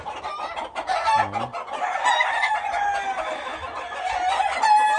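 Several game roosters crowing, their calls overlapping at different pitches, with one long falling crow about two seconds in.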